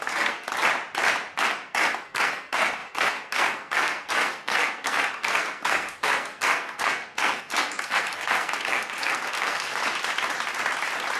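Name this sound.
audience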